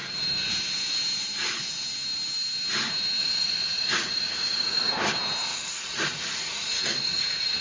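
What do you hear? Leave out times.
Union Pacific 844, a 4-8-4 steam locomotive, hissing steam steadily as it rolls slowly, with a steady high tone over the hiss and scattered light clicks.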